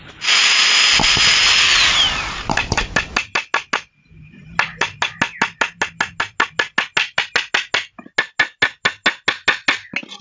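A power drill runs for about a second and a half and winds down with a falling whine. Then a hammer drives a nail into a wooden plank with quick, evenly spaced blows, about five a second, for most of the rest.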